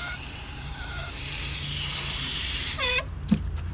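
Water hissing from a garden-hose spray nozzle onto a compressed coco coir brick in a plastic tub, cutting off suddenly about two and a half seconds in. A few short knocks follow as the wet brick is handled in the tub.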